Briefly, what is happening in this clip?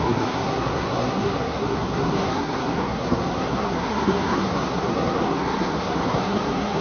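Steady low rumble and churning water from the JR Miyajima ferry Nanaura Maru as it manoeuvres alongside the pier.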